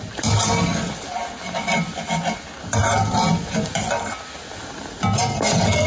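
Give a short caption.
A pitha (rice-flour and jaggery batter fritter) frying in hot oil with a faint, steady sizzle.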